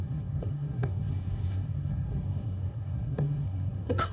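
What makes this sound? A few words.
kitchen appliance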